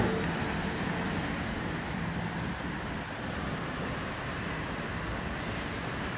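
City street traffic noise: cars driving through an intersection on a wide avenue, a steady rumble with one brief louder sound near the start.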